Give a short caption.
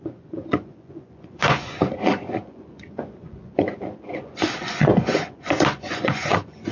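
Handling noise from a small circuit-board assembly: irregular little clicks, taps and crackles as wires and the printed circuit boards are moved and worked with a soldering iron, coming in scattered clusters with quiet gaps between.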